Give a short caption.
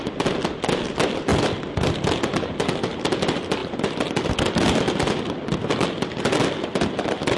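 Aerial fireworks display: a dense, unbroken stream of sharp crackling pops and bangs as shells and crackling stars burst overhead.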